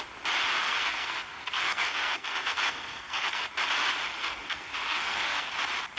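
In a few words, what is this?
radio static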